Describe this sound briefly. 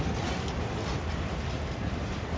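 Freight cars rolling past with a steady rumble from their wheels on the rails.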